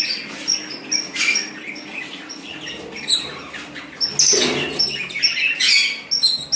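A flock of budgerigars chirping and chattering: many short, high chirps repeating throughout, with a louder burst of calling about four and a half seconds in.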